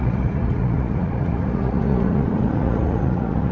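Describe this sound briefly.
Engine and tyre noise heard inside the cabin of an EcoBoost Ford Mustang driving at steady speed, a constant drone.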